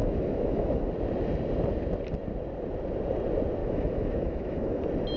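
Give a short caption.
Airflow rushing over the microphone of a camera carried by a paraglider in flight: a loud, steady low rumble. A few times, runs of short high beeps from the paragliding variometer.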